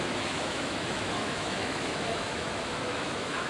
Stadtkern, Essen, Deutschland - essen, shopping mall, fountain
Inside the shopping mall Limbecker Platz. The sound of people, the rolling staircase and a fountain that is located in the centre of the architecture.
Im Einkaufszentrum Limbecker Platz. Der Klang von Menschen, Rolltreppen und einer Wasserfontäne aus einem Brunnen inmitten der Architektur.
Projekt - Stadtklang//: Hörorte - topographic field recordings and social ambiences
Essen, Germany, 4 April 2014